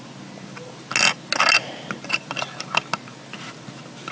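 Hard plastic LEGO pieces clicking and clattering as they are handled, with two louder clacks about a second in and then scattered light clicks.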